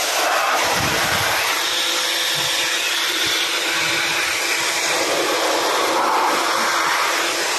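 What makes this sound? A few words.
pressure washer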